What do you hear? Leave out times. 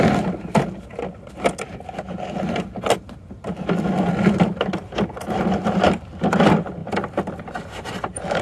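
Plastic toy garbage truck and plastic toy bins handled on dirt.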